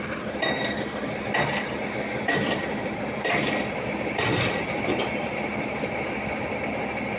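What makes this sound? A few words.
tailgate hammering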